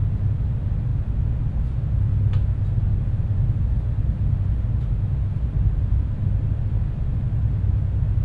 Bibliothek Wirtschaft & Management @ TU Berlin Hauptgebäude - Enter Bib Wirtschaft & Management